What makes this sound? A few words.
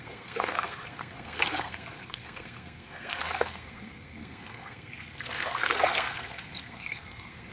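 waves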